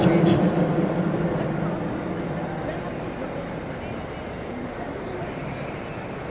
Park Ave, New York, NY, USA - Train announcements at Grand Central
Train announcements at Grand Central during rush hour.
United States